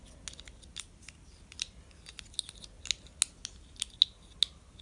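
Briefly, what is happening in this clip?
Plastic pieces of a Calvin's Puzzle 3x3x5 cuboid clicking and tapping as a final edge piece is worked by hand into its tight slot.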